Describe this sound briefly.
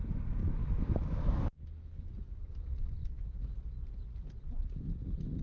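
Wind rumbling on the microphone of a camera carried on a moving bicycle, with scattered knocks.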